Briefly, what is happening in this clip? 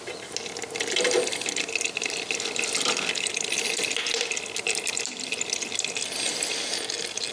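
Light clicks and metallic taps of a spanner and brake-line fittings as the banjo connections on the brake master cylinders are undone.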